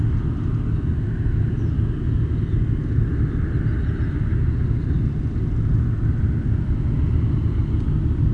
Green Ln, Malton, UK - muck spreading ...
muck spreading ... two tractors at work ... dpa 4060s in parabolic to MixPre3 ... bird calls ... red-legged partridge ... pheasant ... meadow pipit ... crow ...
5 October 2010, ~08:00